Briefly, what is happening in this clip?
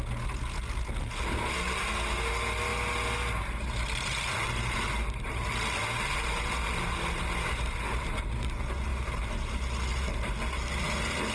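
Demolition derby car's engine running loud, heard from the car itself through a hood-mounted camera.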